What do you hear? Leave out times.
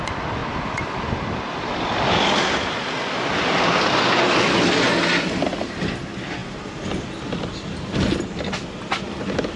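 A car driving, heard from inside the cabin: engine and road noise.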